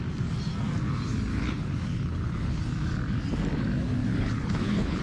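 2021 Yamaha YZ250 single-cylinder two-stroke with a Scalvini exhaust pipe, running steadily at idle.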